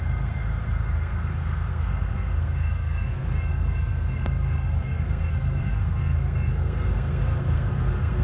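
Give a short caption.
Approaching freight train led by BNSF diesel locomotives.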